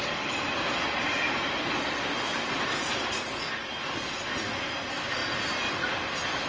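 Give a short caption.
Piggyback freight train of flatcars carrying highway semi-trailers rolling past: a steady rumble of steel wheels on the rails with repeated clicks as the trucks pass.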